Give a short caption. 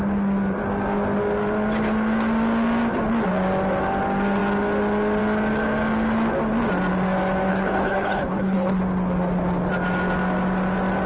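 Talbot Samba Group B rally car heard from inside the cockpit at racing speed. Its four-cylinder engine revs up again and again through the gears, the pitch climbing and falling back at each shift over a steady drone.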